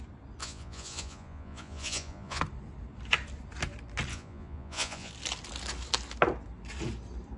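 Sealed medical supply packets in plastic and foil wrappers being set down and arranged by hand on a mat, with irregular rustles and taps.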